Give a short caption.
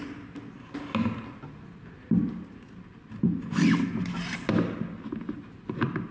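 Heckler & Koch G11 barrel and breech assembly being worked back into the rifle's center assembly along its guide rails: irregular knocks, clicks and scraping as the parts are lined up, a fiddly fit.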